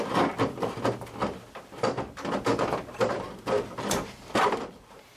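Plastic upper radiator fan shroud and its wiring being handled and worked loose: a run of irregular knocks, clicks and rattles of hard plastic, thinning out near the end.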